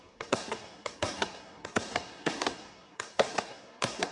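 Fireworks bangs going off in a rapid, irregular string, several sharp cracks a second in clusters, each echoing briefly.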